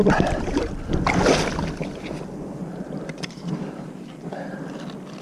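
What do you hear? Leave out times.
Splashing and sloshing of shallow river water as a large wels catfish is hauled by hand through the shallows and onto the bank.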